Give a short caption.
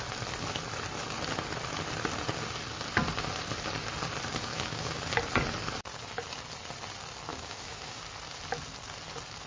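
Food frying in a pan: a steady sizzle with small crackles all through.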